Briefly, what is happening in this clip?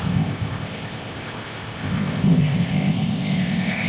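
Steady rushing and splashing of a small artificial waterfall pouring into a pool.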